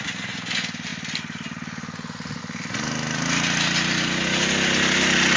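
Go-kart's small petrol engine running as the kart drives toward the microphone and passes close by: the engine gets louder and a little higher about halfway through. Its tyres crunch over the gravel as it draws near.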